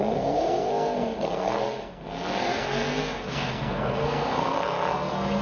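Car engine revving hard several times, its pitch climbing and falling back with each blip of the throttle, then holding high near the end.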